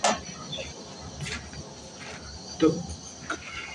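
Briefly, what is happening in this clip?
Scattered light clicks and taps as a glass jar of cooking oil is handled.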